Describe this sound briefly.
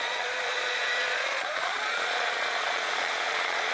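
Lynxx 40-volt brushless battery chainsaw running with a steady, high electric whine and chain noise as it cuts wood.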